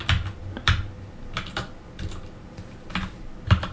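Typing on a computer keyboard: separate keystroke clicks at an uneven pace, with short gaps between them.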